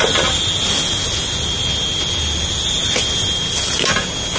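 A few sharp wooden clicks from cut serut branches being handled, one about three seconds in and a louder pair a second later, over a steady high-pitched drone.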